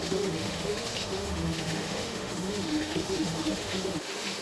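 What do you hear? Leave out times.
Chicken curry gravy simmering on a low gas flame, bubbling and sizzling in a steel pot with a steady fine crackle.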